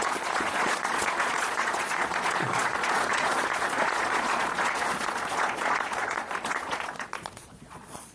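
Audience applauding: a dense, steady clapping of many hands that dies away about a second before the end.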